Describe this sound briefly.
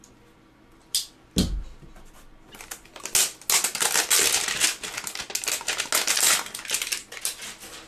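A baseball-card hanger box being torn open: a few taps and clicks.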